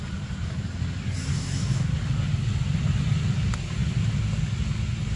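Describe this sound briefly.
Steady low rumble.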